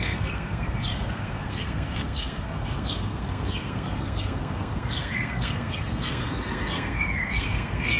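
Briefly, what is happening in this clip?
Small songbirds chirping: a steady scatter of short, high chips with a few brief warbled phrases, over a low steady background hum.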